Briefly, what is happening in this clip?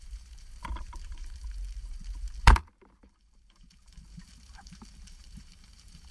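Underwater water noise heard through a freediver's camera housing: a low rumble with watery swishing and scattered small clicks and knocks.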